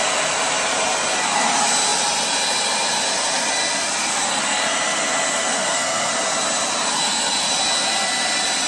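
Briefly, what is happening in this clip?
Handheld hair dryer running steadily, a constant high whine over the rush of air, as it blows wet acrylic paint across a canvas.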